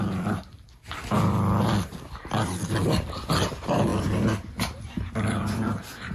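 Cavalier King Charles spaniel puppies play-growling as they wrestle, in a string of short low growls with a brief pause about half a second in.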